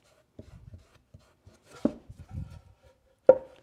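A small cradled wooden panel being handled on a work table: light scuffs and a few wooden knocks, the sharpest near the end as it is picked up.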